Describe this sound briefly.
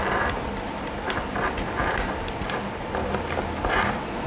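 A green pluggable screw-terminal connector is handled and pushed into the socket on the back of a plastic wall switch panel: faint scattered clicks and plastic rubbing.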